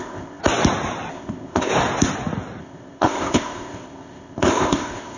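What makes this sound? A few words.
fireworks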